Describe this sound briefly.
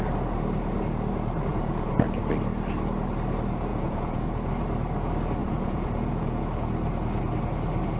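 Cessna 172M's four-cylinder Lycoming engine and propeller running steadily at low taxi power, heard from inside the cabin.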